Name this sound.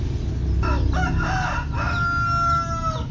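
rooster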